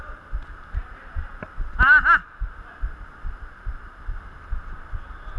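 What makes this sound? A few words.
footsteps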